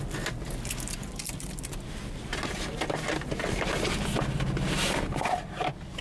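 Plastic seal and cardboard packaging of a GoPro Hero 9 Black retail box being torn open and pulled apart: a string of sharp crinkles, rustles and clicks. A steady low hum runs underneath.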